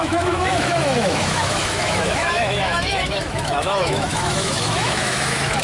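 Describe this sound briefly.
Off-road 4x4 engines running hard through mud, with many voices shouting and yelling over them.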